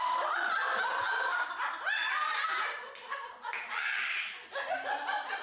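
A group of women laughing loudly together, with high-pitched peals of laughter. A couple of sharp hand claps come about two and a half seconds in.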